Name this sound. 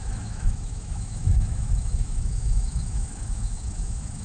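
insects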